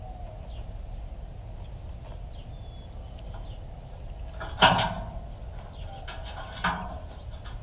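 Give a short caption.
Outdoor ambience with a steady low rumble and faint high bird chirps.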